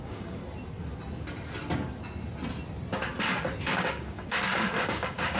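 Domed stainless steel lid of a bánh cuốn steamer pot being set on and shifted, giving a run of metal clanks and scrapes in the second half.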